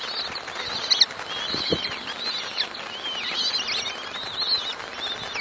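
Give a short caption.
Common kestrel chicks making many short, high, wavering begging calls at feeding time, with a few scattered knocks and scuffles of movement in the nest.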